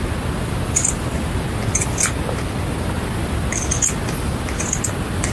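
Scissors snipping a small scrap of fabric into shape: several faint, short snips about a second apart.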